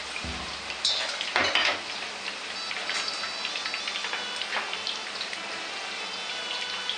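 Shredded potato pressed into a wire strainer, deep-frying in a wok of hot oil with a steady crackling sizzle. A metal ladle clatters against the strainer and wok a couple of times, about one to one and a half seconds in.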